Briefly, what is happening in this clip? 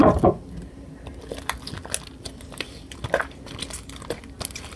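Sticky glue-and-borax slime being kneaded and pulled by hand, making irregular wet clicks and crackles.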